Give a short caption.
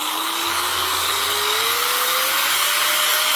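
Angle grinder running free while its speed is turned down and up on a variable speed controller.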